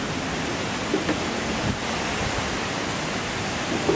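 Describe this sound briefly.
Heavy thunderstorm rain pouring steadily.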